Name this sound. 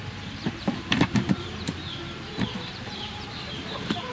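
rooster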